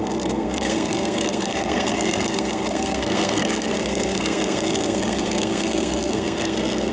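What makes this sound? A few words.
welding arc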